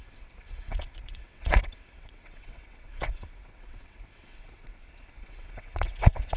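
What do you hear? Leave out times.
Mountain bike ridden fast down a dirt singletrack: tyres rolling over packed dirt and dry leaves, and the bike rattling over bumps, with wind rumbling on the camera microphone. Sharp knocks from hits on roots or rough ground.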